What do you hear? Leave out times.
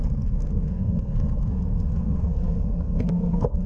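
Wind buffeting the microphone in a loud, steady rumble, with faint scattered rattles and clicks from a cyclocross bike riding over rough off-road ground.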